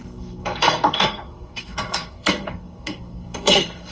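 A series of light clicks and knocks from an adjustable arrow-shafting tool being set and handled, with one sharper knock near the end, the loudest of them.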